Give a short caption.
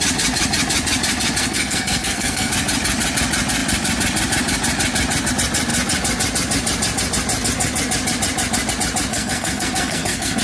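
The engine of a veteran Rambler car chugging in a quick, steady beat as the car drives away, fading gradually.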